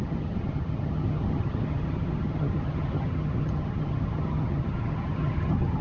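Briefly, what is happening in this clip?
Steady low rumble of a car's road and engine noise at expressway speed, heard from inside the cabin.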